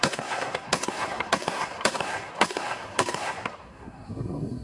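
A .300 Blackout AR-15 pistol fitted with a muzzle compensator firing about six shots in steady semi-automatic succession, a little over half a second apart, stopping about three and a half seconds in.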